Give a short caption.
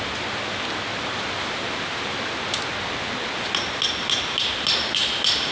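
Hammer driving a tent stake into the ground.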